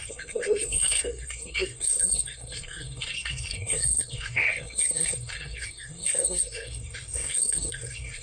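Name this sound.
bird chicks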